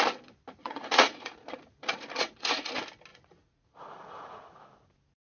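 Plastic Bionicle pieces clicking and knocking against a plastic toy skip as a figure is handled into it: a run of sharp clacks over about three seconds, then a short softer rustle about three and a half seconds in.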